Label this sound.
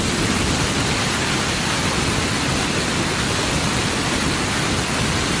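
air compressor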